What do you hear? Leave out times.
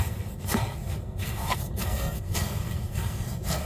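Hand trowel scooping and scraping wet cement mortar in a plastic tub.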